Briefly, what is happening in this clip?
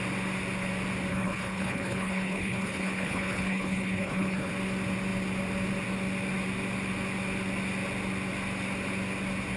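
V8-powered tunnel-hull jet boat running at a steady cruising speed: an even engine drone that holds the same pitch throughout, over a steady rushing hiss.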